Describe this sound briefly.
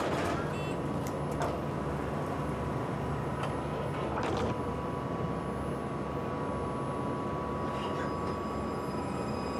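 City bus running steadily at a stop while its sliding doors work.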